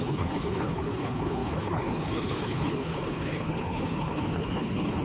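Steady rumble of tyre and wind noise from a moving car crossing a bridge, heard loud and even throughout.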